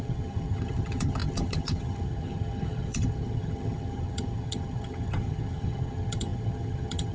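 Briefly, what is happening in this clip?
Scattered clicks of a computer keyboard being typed on, a few at a time with pauses.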